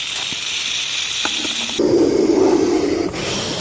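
Snake hissing. A steady, high hiss gives way about two seconds in to a lower, fuller hiss, which changes again a little after three seconds and grows louder toward the end.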